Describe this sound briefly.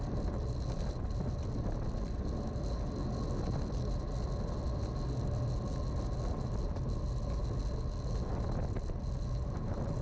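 Steady wind and road noise on a moving camera's microphone, heavy and rumbling in the low end, with a thin constant high-pitched whine.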